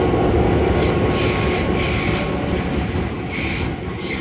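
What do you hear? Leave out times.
Heritage passenger train running past: carriage wheels rumbling on the rails.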